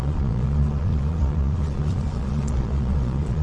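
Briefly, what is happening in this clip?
Passenger train running, heard from inside: a steady low rumble with a few steady tones.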